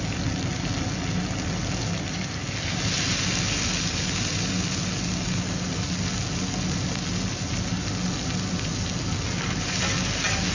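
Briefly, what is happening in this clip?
Sliced onions and green capsicum sizzling on a large flat iron tawa, stirred and tossed with two metal spatulas that scrape and click against the pan.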